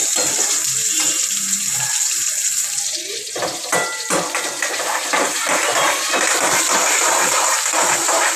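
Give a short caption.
Chopped onions and tomatoes sizzling in oil in a metal kadai, with a metal spoon stirring and scraping and clicking against the pan.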